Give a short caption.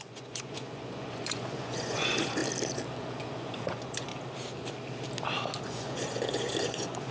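A man slurping and gulping beef-head soup broth straight from an earthenware bowl, close to the microphone, with irregular sucking and swallowing sounds.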